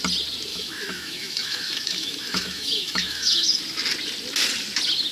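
Birds calling and wings fluttering from racing pigeons held in a transporter's crates, with a few soft thuds and sharp knocks, the loudest about three-quarters of the way through.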